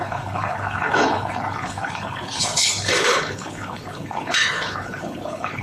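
Thin fish curry boiling hard in an open aluminium kadai, bubbling and gurgling with uneven splashes.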